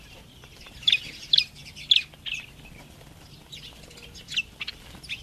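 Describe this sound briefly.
Small birds chirping in many quick, short notes, some loud and sharp.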